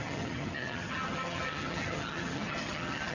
Niaqornat, Grønland - Fish Factory
The sounds of the small fish factory in Niaqornat. Recorded with a Zoom Q3HD with Dead Kitten wind shield.
Greenland, 18 June 2013